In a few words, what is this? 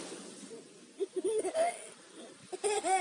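child laughing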